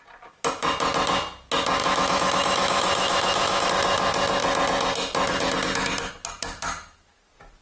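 Rapid light hammer taps on a brass drift punch, about seven a second, driving the front sight of a Colt Lightning's octagonal steel barrel sideways out of its dovetail, the barrel ringing under the blows. The tapping starts about half a second in, pauses briefly, then runs on and dies away shortly before the end.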